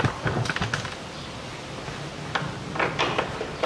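Light clicks and knocks of a gloved hand starting bolts into the radiator fan shroud. A quick run of clicks comes at the start, and another cluster about two and a half seconds in.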